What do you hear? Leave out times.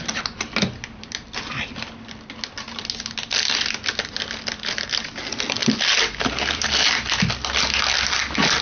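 Foil trading-card pack wrapper being handled and crinkled.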